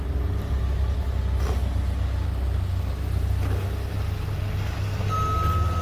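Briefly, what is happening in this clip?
The diesel engine of a Caterpillar 420F backhoe loader running under load, with a low steady rumble, while a reversing alarm beeps in runs of evenly spaced beeps.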